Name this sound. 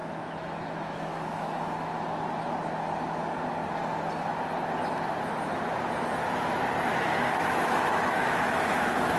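train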